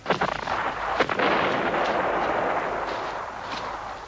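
Two sharp bangs about a second apart, then a dense rumbling noise that slowly fades over the next two seconds.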